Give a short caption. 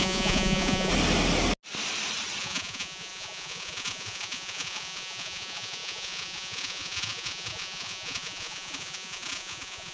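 Heavy rain hissing steadily, with a heavy tanker truck's engine running close by through the first part.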